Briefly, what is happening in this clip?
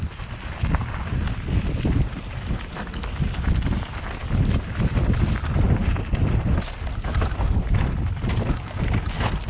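Wind buffeting the microphone of a camera on an enduro mountain bike during a fast run down a dirt trail, with a loud, uneven rumble and scattered sharp knocks and rattles from the bike over the ground.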